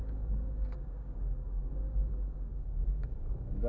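Car driving slowly, heard from inside the cabin: a steady low engine and road rumble.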